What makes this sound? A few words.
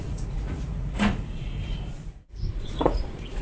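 paper packet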